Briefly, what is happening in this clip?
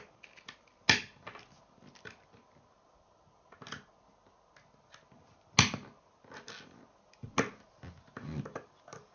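Plastic K'nex pieces being handled and snapped together: irregular sharp clicks and small knocks, a few louder snaps among them, with light knocks of parts against the wooden tabletop.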